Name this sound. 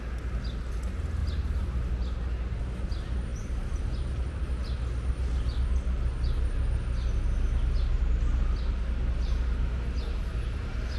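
bird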